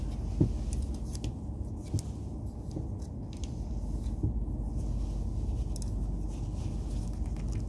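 Steady low rumble inside a train carriage, with a few light clicks and knocks from a plastic phone stand being handled.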